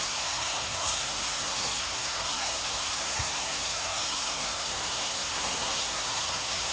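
Steady, even outdoor background hiss with no distinct events.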